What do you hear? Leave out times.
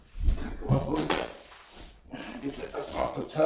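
A tub surround wall panel being handled and set against the wall, with a few sharp knocks as it is pushed into place, under a man's low, mumbled voice.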